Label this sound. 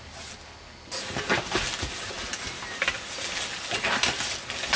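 footsteps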